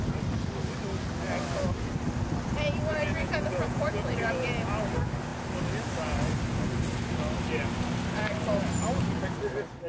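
Indistinct conversation outdoors, the voices muffled under heavy wind noise on the microphone, with a faint steady low hum underneath.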